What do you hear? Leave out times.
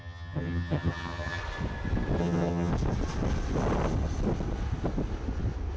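Jet airliner's engines running loud as it moves along the runway, a steady whine that falls slightly in pitch.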